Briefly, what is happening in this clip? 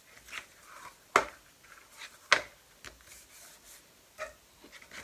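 Hands rubbing and pressing paper strips flat onto grey cardboard on a cutting mat, with soft paper rustles and scrapes.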